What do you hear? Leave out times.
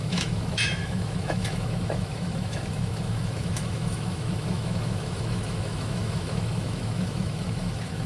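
A car's V8 engine idling steadily.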